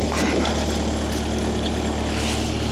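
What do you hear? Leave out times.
An engine running steadily at idle.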